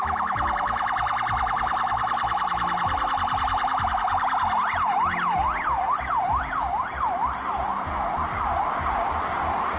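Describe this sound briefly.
Emergency vehicle sirens.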